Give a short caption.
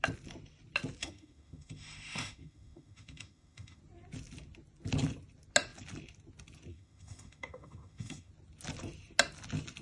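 A metal spoon scooping biryani from a clay handi pot: irregular soft scrapes, clicks and knocks of the spoon against the pot and through the rice.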